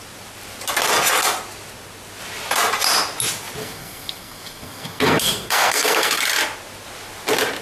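Small steel parts of a unit pump, just taken apart, clinking and rattling against tools and a steel tray as they are handled and set down. The sound comes in about five short bursts, the longest and loudest about five and a half seconds in.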